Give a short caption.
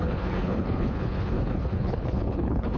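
Yamaha NMAX scooter's single-cylinder engine running low.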